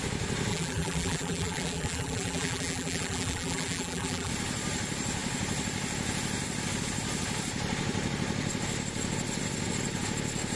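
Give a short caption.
Sawmill band saw ripping lengthwise through a large teak log: a loud, steady machine drone with a constant high whine that does not let up.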